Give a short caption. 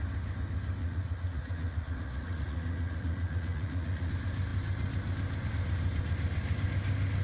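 Diesel locomotive of the Amtrak Pennsylvanian running with a deep, even throb, growing steadily louder as it pulls away.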